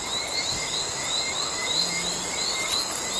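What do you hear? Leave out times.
Tropical night chorus.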